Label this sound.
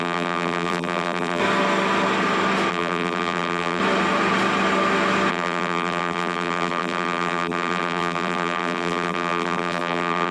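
band saw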